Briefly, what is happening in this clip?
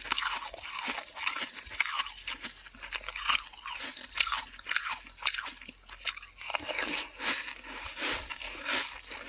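Metal spoon scraping through and scooping dry, flaky freezer frost: a steady dense run of gritty scratches.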